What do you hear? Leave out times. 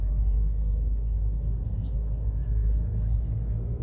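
A gill net being hauled by hand out of shallow pond water: light splashes and drips.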